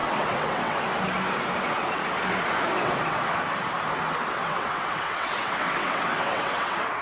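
Steady, high-pitched drone of insects over an even hiss.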